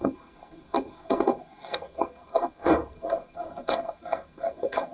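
Irregular clicks and taps of wiring work on a plastic automatic transfer switch: red jumper wire being pushed into its screw terminals and a screwdriver working the terminal screws. One sharp knock about three seconds in is the loudest.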